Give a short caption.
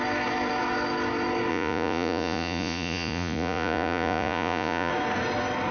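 CSX GE ES44AH diesel locomotive sounding its multi-chime air horn, loud, in a series of long blasts with short breaks.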